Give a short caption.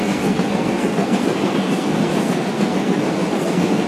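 R142 subway car running at speed between stations, heard from inside the car: a steady loud rumble of wheels on rail with irregular clacks all the way through.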